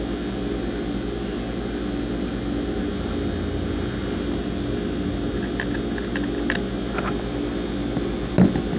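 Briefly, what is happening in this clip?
Steady electrical hum at a soldering bench.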